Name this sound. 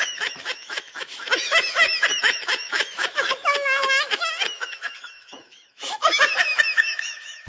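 laughter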